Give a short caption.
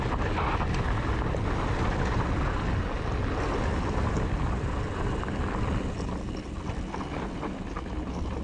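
Mountain bike descending a gravel trail: wind rumbling on the microphone over the crunch of tyres on gravel and the rattle of the bike.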